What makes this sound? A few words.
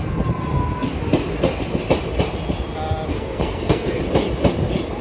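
passenger train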